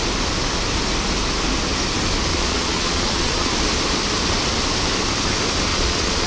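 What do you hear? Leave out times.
Many vertical jets of a dancing water fountain rising and splashing down into the pool.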